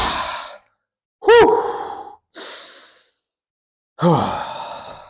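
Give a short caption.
A man's forceful, effortful exhalations during dumbbell reps.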